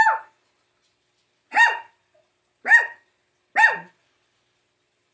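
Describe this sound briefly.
Small dog barking sharply at a window.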